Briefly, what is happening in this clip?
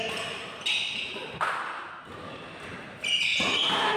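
Badminton doubles rally: racket strings striking the shuttlecock again and again at an irregular pace, mixed with the voices of players and onlookers, in a large indoor hall.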